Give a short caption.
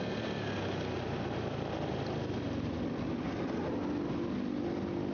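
Motorcycle riding through city traffic: a loud, steady rush of engine and wind noise.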